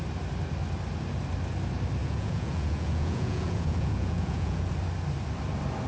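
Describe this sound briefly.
Cummins ISL9 inline-six diesel and ZF Ecolife automatic drivetrain of a NABI 40-ft transit bus, heard from on board while the bus is under way: a steady low rumble whose level swells and eases as the engine pulls.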